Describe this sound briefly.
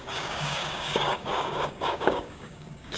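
Paper leaflet and cardboard box insert rustling and scraping as they are slid and lifted out of a box, with a few light taps.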